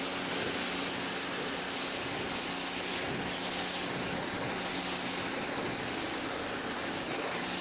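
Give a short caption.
TEANDE 1800 W electric pressure washer running steadily: a constant hum from its electric motor and pump under the hiss of the water jet spraying onto a car.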